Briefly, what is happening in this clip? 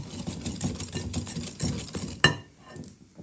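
Wire whisk beating a creamy batter in a glass bowl.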